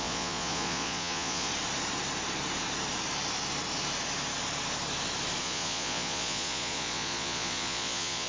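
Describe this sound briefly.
Steady high-pitched hiss of compressed air from a paint spray gun spraying paint, unbroken and even in level.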